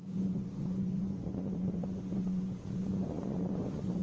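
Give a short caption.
A steady low boat-engine hum.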